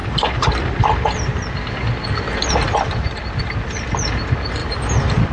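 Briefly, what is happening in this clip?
Bicycle riding along a city street: a steady low rumble of road and wind.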